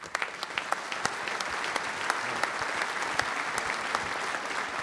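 Audience applauding, a dense patter of many hands clapping that builds up within the first half second and then holds steady.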